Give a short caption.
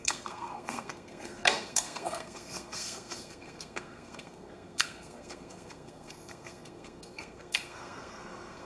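Close-up eating sounds: a person chewing and slurping ramen and pan-fried jeon in spicy stew, with scattered sharp clicks of a spoon, ladle and bowls. A faint steady hum runs underneath.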